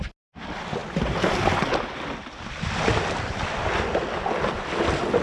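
Wind buffeting the microphone over choppy open sea, with water rushing and splashing against the sea kayak's hull and paddle. The sound cuts out completely for a moment a little under half a second in.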